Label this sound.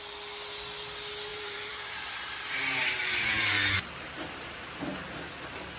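angle grinder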